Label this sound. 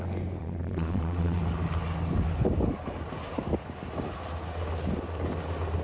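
wind noise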